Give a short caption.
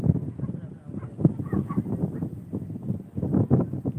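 Indistinct voices of people nearby over uneven low rumbling noise.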